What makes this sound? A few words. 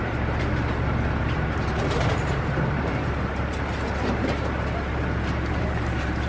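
hum and pheasants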